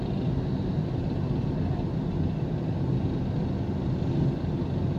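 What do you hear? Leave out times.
Steady low rumble of engine and road noise heard from inside the cabin of a moving car.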